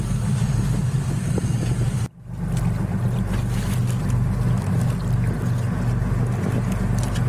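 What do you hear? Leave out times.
Small boat engines running underway with wind on the microphone.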